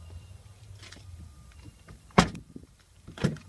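A low steady hum, then two sharp clunks about a second apart, the first the louder: a pickup truck's rear door latch being released and the door pushed open.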